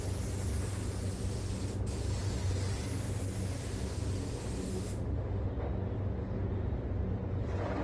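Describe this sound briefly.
Compressed-air spray gun hissing steadily as it sprays a glass coating onto the car's paint, over the steady hum of the paint booth's ventilation fans.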